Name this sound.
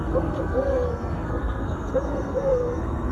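birds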